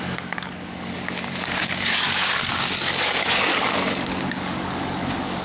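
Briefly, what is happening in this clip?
Irregular crackling and rustling noises in short bursts, over a faint steady low hum.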